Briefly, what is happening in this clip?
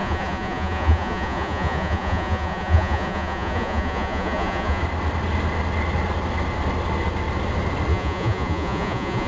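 Pakistan Railways diesel-electric locomotive rolling slowly past close by.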